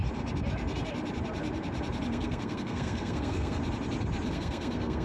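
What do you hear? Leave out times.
Green felt-tip marker scribbling back and forth on paper while colouring in an area, a steady scratchy rubbing, with a couple of low bumps.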